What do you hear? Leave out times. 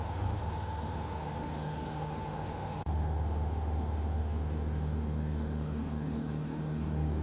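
CNC milling machine running, a face mill cutting out the worn holes in a forklift linkage.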